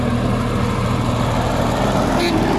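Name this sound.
tractor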